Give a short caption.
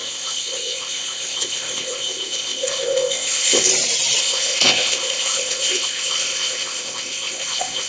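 Onion-tomato masala sizzling in an aluminium kadai while a metal spatula stirs it, knocking against the pan a few times.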